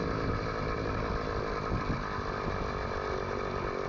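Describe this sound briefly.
Motorized bicycle's two-stroke engine, fitted with a speed carburetor, running at a steady high speed under way.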